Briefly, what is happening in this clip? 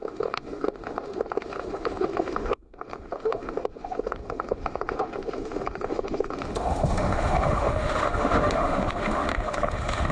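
Underwater sound picked up by a GoPro action camera's microphone.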